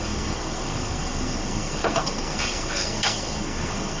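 Metal hand tools clinking: a few short, sharp clicks and taps in the second half, the loudest about three and a quarter seconds in, over a steady background hum.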